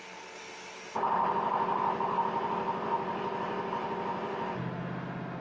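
Steady background noise, then about a second and a half in the diesel engine of a truck-mounted mobile crane is heard running close by, with a steady high whine over its beat. Near the end the sound drops to a lower, steadier hum.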